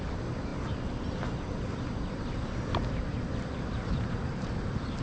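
Outdoor ambience heard while walking: a steady low rumble on the microphone with faint footsteps on pavement and an occasional faint bird chirp.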